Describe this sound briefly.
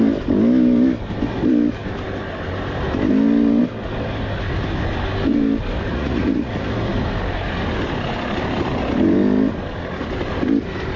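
KTM dirt bike engine under way on a rough trail, revving up and falling back again and again as the throttle is worked.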